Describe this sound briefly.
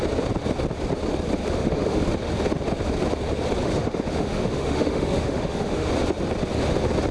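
Loud, steady wind noise buffeting a helmet-mounted microphone on a Honda CTX1300 motorcycle at road speed, with the V4 engine running low underneath. The rider takes the wind noise to come from riding with the modular helmet's chin bar up.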